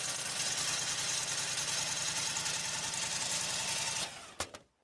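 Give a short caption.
Starter cranking the cold 992 cc V-twin of a 17 kW Honeywell standby generator at −24 °C, turning it over in a fast, even rhythm without it catching.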